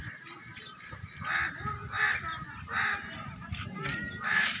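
A bird calling repeatedly, a run of short calls about two-thirds of a second apart, over a low rumble.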